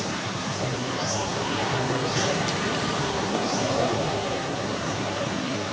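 A bird repeating a short, high, rising chirp about once a second over a steady background hiss.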